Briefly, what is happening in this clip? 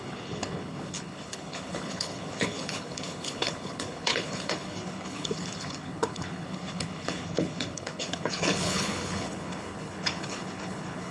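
Metal spoon stirring raw chicken pieces through a wet masala marinade in an aluminium pot: soft squelching with irregular clinks of the spoon against the pot.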